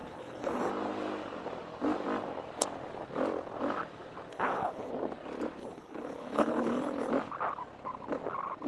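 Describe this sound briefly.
A KTM 350 EXC's four-stroke single-cylinder dirt bike engine revving up and falling back over and over as the throttle is opened and closed. A few sharp clicks come through over it.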